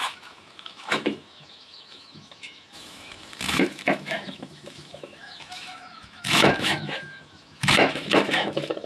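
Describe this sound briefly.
Crisp cracks and crunches of white cabbage leaves being torn from the head on a wooden cutting board.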